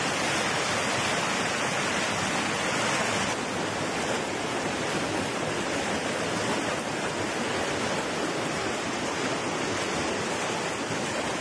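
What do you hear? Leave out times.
Mountain stream rushing and splashing over rocks in small cascades, a steady white-water rush.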